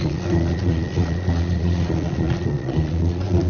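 Silicone spatula stirring and scraping thick ground-biscuit paste around a non-stick frying pan as it cooks down in bubbling one-string sugar syrup, with soft irregular taps over a low steady hum.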